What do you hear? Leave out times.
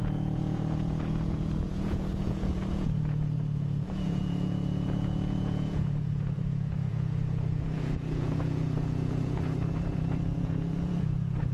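CFMoto 400NK motorcycle's parallel-twin engine running steadily on the road.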